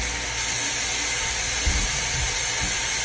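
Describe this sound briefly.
Water tap running steadily into a sink, an even rushing hiss, with a few faint knocks.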